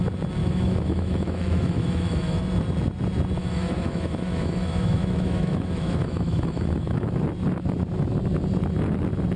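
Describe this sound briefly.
DJI Phantom quadcopter's electric motors and propellers running, recorded by the camera on board: a loud, steady buzzing hum with wind noise on the microphone.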